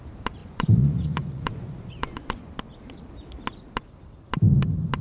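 Steel chisel being struck by hand about three times a second, cutting a groove into stone: a steady run of sharp taps. Two louder low rumbles swell up about a second in and again near the end.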